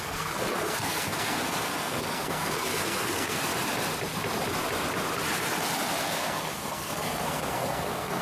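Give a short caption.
Small sea waves lapping and washing up on a sandy beach.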